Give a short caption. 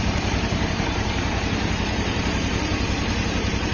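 Large band-saw sawmill running steadily, its blade cutting through palm-trunk wood as logs and planks are fed along the table.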